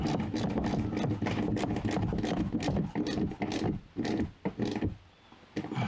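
Steel slide-room cables and their metal bracket clicking and rattling as they are handled. Under them is a steady engine-like hum that breaks up and drops away about four and a half seconds in.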